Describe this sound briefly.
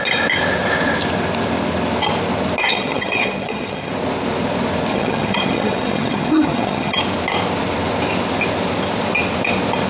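Metal spoon and fork clinking and scraping against a plate while eating, in irregular sharp clicks, over a steady background noise.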